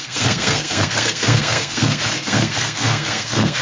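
Hand rubbing back and forth over a wooden workbench top in quick, even strokes, about three a second.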